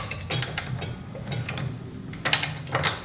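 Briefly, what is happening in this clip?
High-lift farm jack being let down stroke by stroke under the weight of a sawmill.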